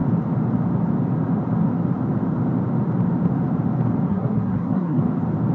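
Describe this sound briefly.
Steady in-flight cabin noise of a Boeing 777-300ER: the even rush of airflow and the GE90 engines heard from inside the passenger cabin, with no change in pitch or level.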